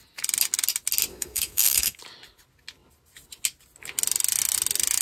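Okuma Magda Pro 20 DXT line-counter trolling reel being handled and cranked: a few scattered clicks and rattles, a short pause, then from about four seconds in a steady fast ratcheting whir as the handle is turned to reel line in.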